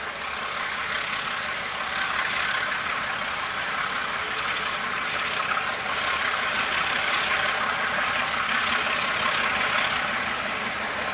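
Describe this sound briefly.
Several 48 class Alco diesel-electric locomotives working a freight train, their six-cylinder Alco 251 engines running under load.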